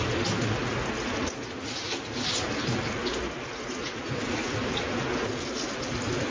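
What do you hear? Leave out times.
Steady running water with a few brief knocks.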